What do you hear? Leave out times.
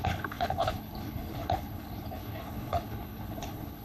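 Glass jar being tipped and shaken as sticky, sauced seafood is worked out of it onto a plate: scattered clicks and taps.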